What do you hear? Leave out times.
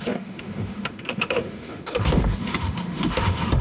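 Scattered small clicks of a car radio head unit and its metal mounting bracket being handled.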